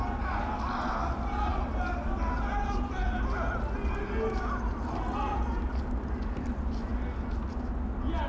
Binckhorst, Laak, The Netherlands - Policemen training at car park
Binckhorst.
Students of the police academy of the Hague which is located at Wegastraat 44 practice how to arrest suspects on a car park around the corner of their academy.
Recorded with two DPA 4060's and a Zoom H4 recorder.
Pegasusstraat, Laak, The Netherlands